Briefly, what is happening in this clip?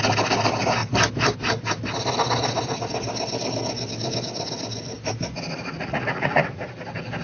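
Hand scraping and scrubbing on the rusty parts of an antique hand plane being cleaned. It comes as a string of short clips that cut off abruptly, with quick back-and-forth strokes in places.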